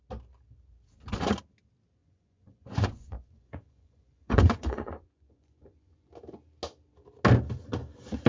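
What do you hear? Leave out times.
Refrigerator door being shut and opened again, heard from inside the fridge: a series of loud thuds and knocks, with the bottles in the door shelf jostling.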